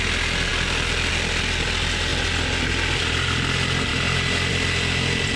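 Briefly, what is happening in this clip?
Corded electric saw running steadily as it cuts through weathered wooden wall boards, a constant motor hum with a thin whine over it.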